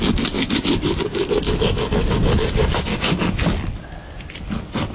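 A knife sawing through a whole mutton snapper along its back, in quick back-and-forth strokes, several a second, through the scaled skin. The strokes stop a little over halfway through, and a few fainter ones follow near the end.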